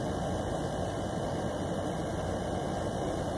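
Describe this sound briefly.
Steady hiss-like noise with a low hum, unchanging throughout; no thunder claps.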